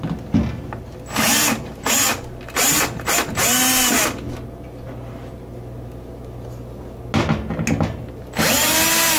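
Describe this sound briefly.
An electric screwdriver backs out four Phillips screws.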